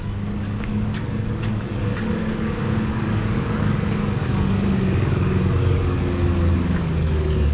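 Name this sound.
engine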